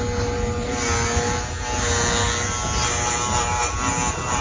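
Electric toothbrush buzzing faintly and steadily during tooth brushing, its pitch wavering slightly as it presses on the teeth.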